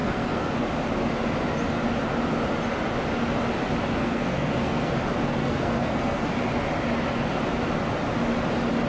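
Airbus A320 twin jet engines at takeoff thrust during the takeoff roll: a steady rushing jet noise with a faint low hum under it.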